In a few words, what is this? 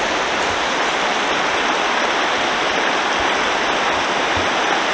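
river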